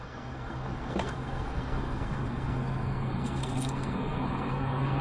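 Keys jingling briefly a little after the middle, with a single sharp click about a second in, over a steady low hum.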